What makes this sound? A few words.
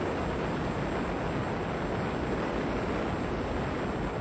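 model airplane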